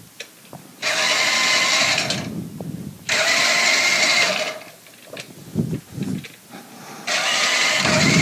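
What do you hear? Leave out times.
Small electric drive motors of a tracked robot running, started and stopped in several short bursts.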